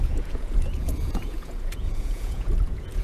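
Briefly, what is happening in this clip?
Gusty wind buffeting the microphone on an open fishing boat, a strong uneven rumble.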